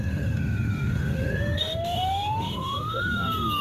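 An emergency-vehicle siren wails, sliding slowly down, then up for about two seconds and down again, over the steady low rumble of many motorcycle engines riding past. Short high beeping tones join from about halfway.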